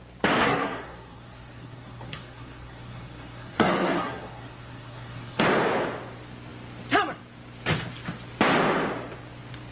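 Pistol shots in a gunfight: four sharp cracks a few seconds apart, each trailing off in an echo over about half a second, with a steady low hum underneath.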